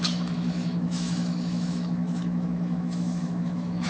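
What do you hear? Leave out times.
A steady low electrical hum, with a few faint clicks from the camera being handled.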